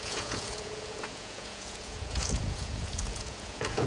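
Handling noise from a fiberglass velomobile shell: faint knocks and rubbing as hands move on the cockpit rim, over a low rumble, with one sharp knock near the end.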